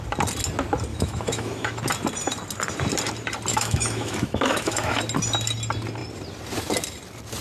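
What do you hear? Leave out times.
Footsteps of someone walking over rocky, sandy ground, irregular knocks and scuffs with light metallic clinking.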